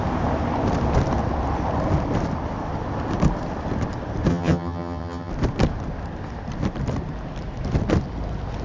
berlin: reuterstraße - walking the bags: walking bag #0016 by walking hensch
walking the bags
Berlin, Germany, 1 July 2008, 14:43